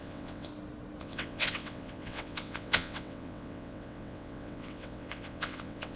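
Computer keyboard keys and mouse buttons clicking in irregular single taps. The clicks are heard as commands are typed and points are picked, the sharpest about three seconds in.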